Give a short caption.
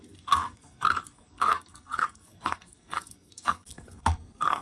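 Soaked chalk being bitten and chewed.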